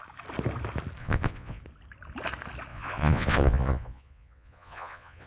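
Hooked fish splashing and thrashing at the surface of a shallow creek, in irregular bursts with a few sharp slaps, the loudest about three seconds in.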